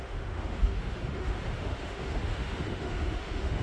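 Strong wind buffeting the microphone in gusts, a loud, uneven low rumble.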